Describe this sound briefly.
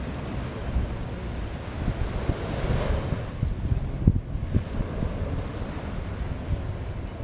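Small waves washing on a beach, with wind buffeting the microphone as a low rumble.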